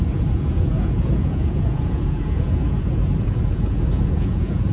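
MRT Yellow Line monorail train running between stations: a steady low rumble.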